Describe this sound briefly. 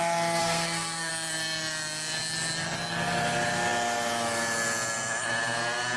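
Several vintage rear-engine racing karts with 6.1 cubic inch two-stroke engines running hard, several engines at once, their pitches sweeping up and down over and over as they rev, back off and pass by.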